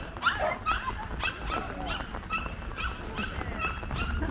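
A dog barking in a rapid, steady run of high, sharp barks, about two to three a second.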